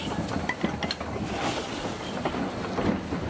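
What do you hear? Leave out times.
Robert Stephenson and Hawthorns 0-4-0 saddle tank steam locomotive and its coach passing close at low speed: steam hissing at the engine, and wheels clicking and knocking irregularly over the rail joints.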